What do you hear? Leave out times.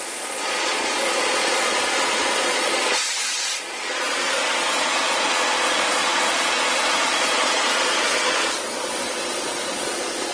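Harris 43-2 oxy-acetylene cutting torch: a few sharp clicks.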